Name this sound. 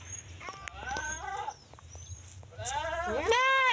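goat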